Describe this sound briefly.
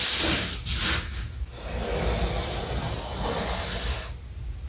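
Work on a large sheet of brown paper on a bench: faint pencil strokes.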